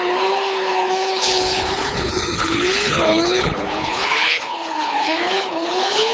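Drift car's Nissan RB26 straight-six, built to about 1000 hp, running at high revs. The engine pitch rises and falls again and again as the throttle is worked through a slide, over the squeal of the rear tyres spinning and smoking.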